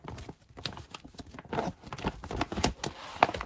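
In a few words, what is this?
plastic bag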